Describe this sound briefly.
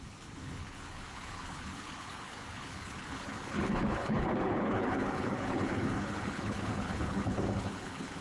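Heavy rain falling steadily.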